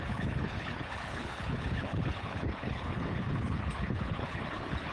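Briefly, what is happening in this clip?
Scania R580 truck's V8 diesel engine idling steadily.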